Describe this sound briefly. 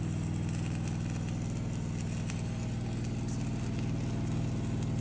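An engine running steadily at a constant speed.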